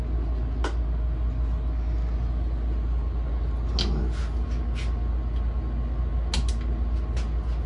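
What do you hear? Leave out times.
Hand ratchet snugging the cylinder fasteners on a Ski-Doo Rotax 800R two-stroke twin, creaking and clicking irregularly as the bolts are run down one after another in sequence, over a steady low hum.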